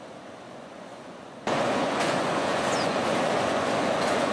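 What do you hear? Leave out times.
Steady rushing outdoor noise of ocean surf and wind on the microphone.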